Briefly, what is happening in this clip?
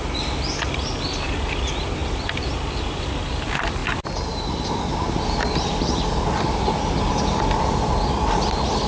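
Outdoor ambience: a steady low rumble with scattered short bird chirps and a few sharp clicks.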